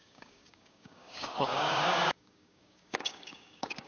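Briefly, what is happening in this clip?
Tennis rally on a hard court: irregular sharp pops of racket strikes on the ball and ball bounces, from a serve onward.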